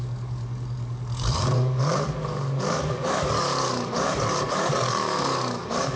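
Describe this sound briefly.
A 6.0-litre LQ4 V8 running through Pypes StreetPro mufflers and rear-exit exhaust pipes. It runs at a steady note.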